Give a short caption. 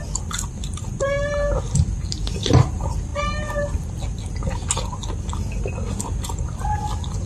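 A cat meowing.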